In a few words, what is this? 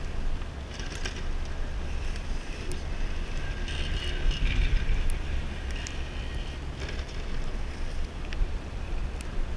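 wind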